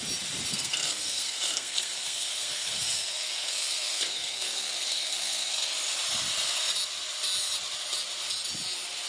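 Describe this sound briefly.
Electric angle grinder cutting into the steel lip of a trailer ball coupler.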